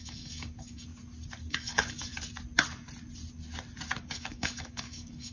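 A deck of cards being shuffled by hand: irregular soft flicks and snaps of the cards, the sharpest about one and a half and two and a half seconds in, over a faint steady hum.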